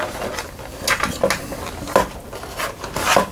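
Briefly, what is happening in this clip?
Irregular clicks, knocks and light metallic clinks of short guitar patch cables with metal jack plugs being handled and pushed through a pedalboard.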